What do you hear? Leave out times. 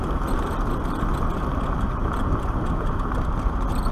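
Wind rushing over the microphone and tyre noise from a Black Tea Bonfire X electric motorcycle riding steadily along a paved lane, with a faint steady hum underneath.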